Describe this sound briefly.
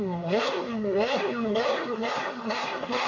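Ferrari F430's V8 revved while stationary: two long revs rising and falling.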